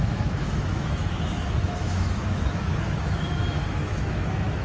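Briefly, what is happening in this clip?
Steady low outdoor rumble, even throughout, with a few faint short high tones over it.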